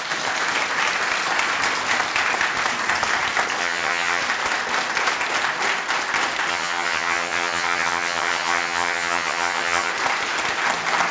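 Audience applauding steadily: dense, even clapping from a roomful of people.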